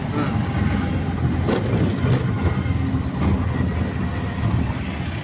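Auto-rickshaw's small engine running under way, a steady low rumble with road noise, heard from inside the open cabin. A brief knock about one and a half seconds in.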